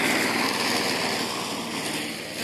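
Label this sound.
lawn mower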